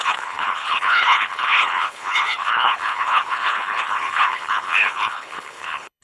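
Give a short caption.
Brown bear vocalising.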